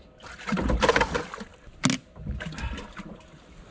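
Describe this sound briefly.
Handling noise on a bass boat deck as a freshly caught bass is stowed.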